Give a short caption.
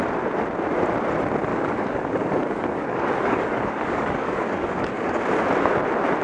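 Steady rushing noise of a car moving at speed along a road: wind and road noise with no engine note standing out.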